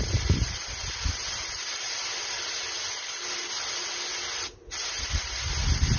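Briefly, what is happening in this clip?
Iwata airbrush spraying paint onto a shirt, a steady airy hiss.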